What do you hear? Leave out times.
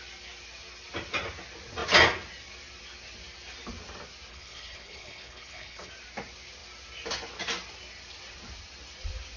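Dishes and kitchen things being handled: a handful of scattered knocks and clatters.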